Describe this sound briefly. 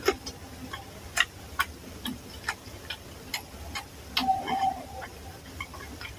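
Close-miked eating by hand: many irregular wet mouth clicks and lip smacks while chewing fish curry and rice, with fingers squishing rice in the curry.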